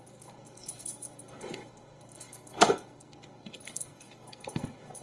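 Dog nosing and eating from an AiKiou Junior slow-feeder bowl, its plastic lid being pushed around: scattered small clicks, rattles and jingles, with a few knocks and one sharp loud knock about three seconds in.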